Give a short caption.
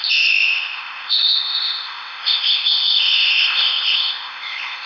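High-pitched chirping from a small animal.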